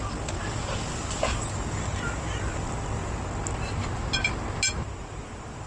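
Oil sizzling faintly under a scallion pancake frying in a non-stick pan, with a few sharp crackles and pops about four and a half to five seconds in.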